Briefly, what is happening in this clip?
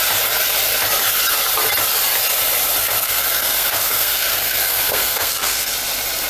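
Onion-tomato masala sizzling steadily in hot oil in an aluminium pressure cooker, with light scrapes of a wooden spatula stirring it.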